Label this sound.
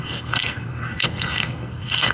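trowel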